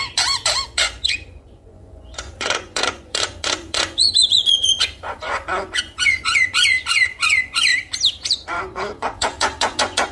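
A male Javan myna singing vigorously: rapid clicking chatter mixed with whistled notes, with a brief pause about one and a half seconds in. Near the middle comes a loud run of falling whistles, then a string of repeated notes.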